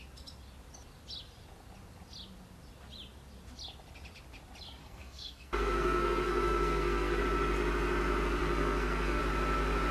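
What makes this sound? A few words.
bird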